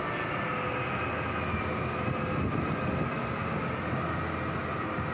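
Steady, loud drone of heavy tunnel-construction machinery, a low rumble with a constant whine over it.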